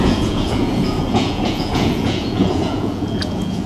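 Steady background noise of a railway station's open walkway, with a couple of light clicks near the end.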